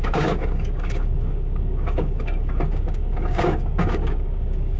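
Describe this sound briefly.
Steady low rumble of a commercial truck's idling engine, heard inside the sleeper cab. Occasional short clicks and knocks of things being handled sound over it.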